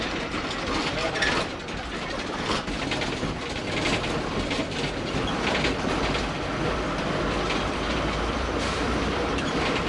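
A vehicle driving over a rough, rocky dirt track, heard from inside the cabin: a steady low rumble with irregular rattling and knocking as it goes over the bumps.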